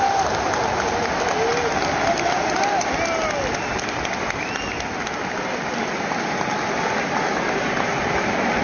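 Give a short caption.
Large stadium crowd applauding.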